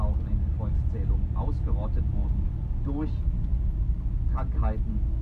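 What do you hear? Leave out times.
Inside a moving bus: a steady low engine and road rumble, with a person's voice talking over it.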